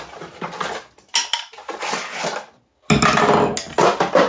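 Cardboard box and plastic packaging rustling and scraping as a Milwaukee Air-Tip vacuum accessory is pulled out. Then, from about three seconds in, the hard plastic tool clatters louder against the wooden tabletop.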